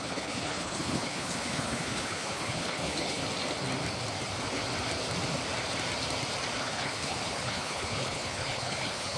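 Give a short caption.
OO gauge model trains running on the layout's track.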